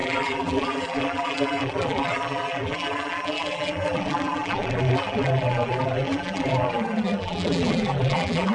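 BMW E30 rally car's engine heard from inside the cabin, running hard at steady revs, then its pitch dips and climbs again several times in the second half as the driver works the throttle and gears.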